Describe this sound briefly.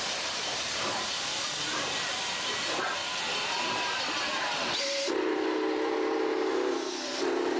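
Milwaukee Road 4-8-4 Northern No. 261 steam locomotive passing close by, with a loud steady hiss of steam.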